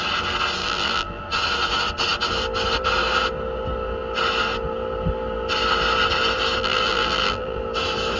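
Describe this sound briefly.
Sandblast cabinet's blast gun hissing in repeated bursts, short and longer, as the trigger is pulled and released, blasting rust off small toy-truck parts.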